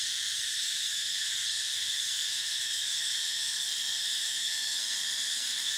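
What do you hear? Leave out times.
Steady insect chorus: a continuous shrill drone that neither rises nor falls and has no breaks.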